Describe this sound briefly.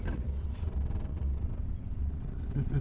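Vehicle engine running: a steady low rumble.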